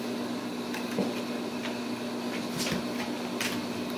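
A few brief scratches and a soft thump from kittens' paws and claws on a corrugated cardboard scratcher, over a steady low hum in the room.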